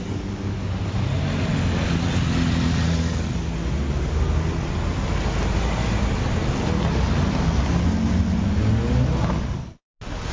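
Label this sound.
car engine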